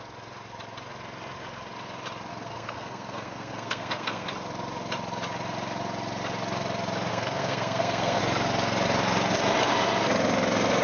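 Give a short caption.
Small engine of a Muck-Truck motorised wheelbarrow running steadily as it pushes snow with a front plow blade.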